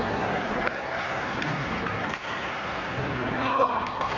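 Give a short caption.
Ice hockey rink during play: spectators' indistinct shouts and calls over a steady arena din. A few sharp knocks from sticks, puck or boards stand out.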